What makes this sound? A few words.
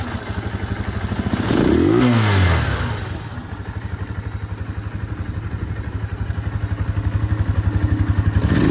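motorcycle engine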